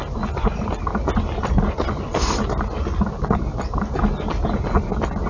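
A runner's footsteps on a park path, with a steady low rumble of wind on the microphone.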